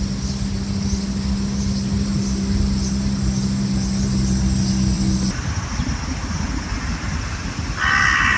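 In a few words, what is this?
crow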